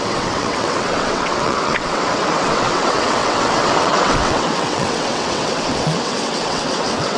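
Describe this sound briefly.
River water rushing steadily, growing slightly louder.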